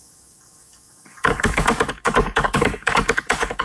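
Fast typing on a computer keyboard: a quick run of keystroke clicks that starts about one and a half seconds in.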